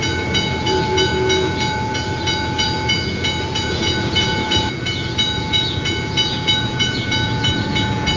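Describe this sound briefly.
Grain hopper wagons rolling through a level crossing, wheels clacking rhythmically over the rail joints, with the crossing's bell ringing steadily.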